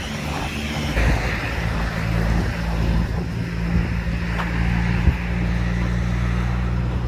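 A motor vehicle's engine running steadily close by, a low even hum that comes in about half a second in, over general road traffic noise.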